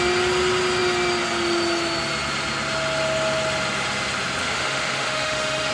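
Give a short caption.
Pickup truck's engine running under load as its hook-lift hydraulics pull a steel mini roll-off bin up onto the bed, the drone rising and falling in pitch as the arm works.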